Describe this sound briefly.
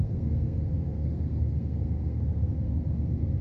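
Cabin noise inside an Airbus A320 climbing after takeoff: a steady low rumble from its IAE V2500 turbofan engines and the airflow over the fuselage, with a steady hum running through it.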